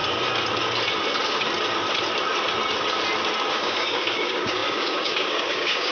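Rice being roasted in hot sand in an iron wok over a mud stove to puff it: a steady dense hiss with fine crackling as the sand and grains are stirred and the rice puffs.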